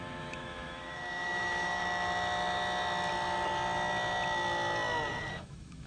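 Electric motor and propeller of an RC model fishing boat (Aquacraft Bristol Trawler) whining steadily under way, growing louder about half a second in as the boat nears, then winding down in pitch as the throttle is cut near the end.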